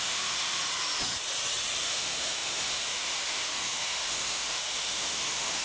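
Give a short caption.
Electric angle grinder running steadily, its disc grinding into the steel tang and old handle of a curved dao blade.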